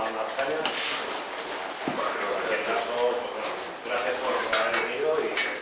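Indistinct voices talking in a room, with a few faint knocks.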